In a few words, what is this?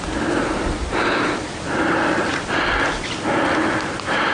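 breathing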